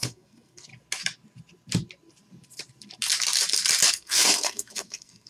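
Trading cards and their packaging handled by hand: scattered light clicks and rustles, with a louder stretch of rustling from about two and a half to four and a half seconds in.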